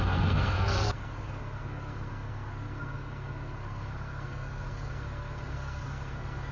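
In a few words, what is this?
truck engine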